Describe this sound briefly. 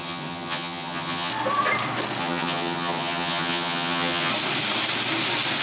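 Noodles, cabbage and bean sprouts sizzling on a hot teppanyaki steel griddle, a steady crackling hiss with a few sharp clicks through it.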